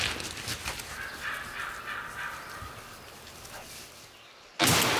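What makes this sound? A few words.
shotgun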